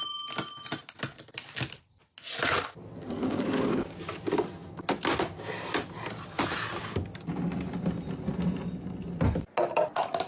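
Snack packs being handled and set into clear plastic organizer bins: packaging rustling and crinkling, with many sharp taps and clicks of plastic. A short bell-like ding sounds about half a second in, and a quick run of plastic clicks comes near the end.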